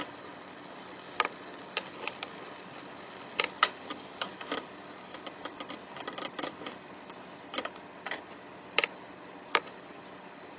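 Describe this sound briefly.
Milkfish paksiw simmering in a covered pan on the stove: irregular sharp pops and ticks over a steady low hiss.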